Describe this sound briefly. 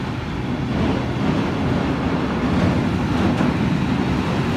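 Freight train of curtain-sided wagons rolling past at speed.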